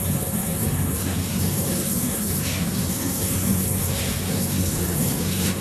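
Airbrush spraying white paint: a steady hiss of air, over a constant low hum.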